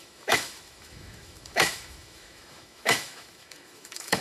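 Axe chopping into oak branches: four sharp strikes a little over a second apart, the last one lighter.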